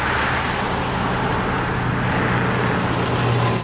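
A city transit bus's engine running close by: a steady low hum with a hiss above it. The sound cuts off suddenly near the end.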